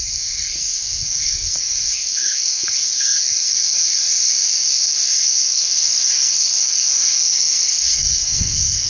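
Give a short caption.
Cicadas shrilling in a steady, unbroken high-pitched drone, with a few brief low rumbles underneath.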